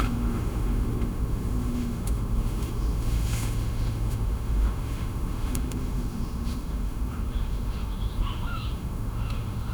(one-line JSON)
{"title": "Scarborough, UK - motorcycle road racing 2017 ... newcomers ...", "date": "2017-04-22 09:14:00", "description": "New comers warmup ... Bob Smith Spring Cup ... Olivers Mount ... Scarborough ... 125 ... 250 ... 400 ... 600 ... 1000cc bikes and sidecars ... plenty of background sounds before the bikes arrive ... open lavalier mics clipped to sandwich box ... voices ... bird calls ...", "latitude": "54.27", "longitude": "-0.41", "altitude": "147", "timezone": "Europe/London"}